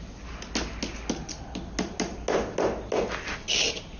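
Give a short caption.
A run of sharp, irregular clicks and taps.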